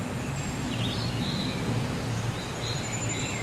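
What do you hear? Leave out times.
Small songbirds chirping on and off over a low, steady background rumble.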